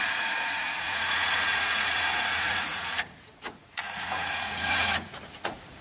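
Electric hoist motor running as it lowers a heavy burl on its chain. It stops a little over three seconds in, runs again for about a second, then stops.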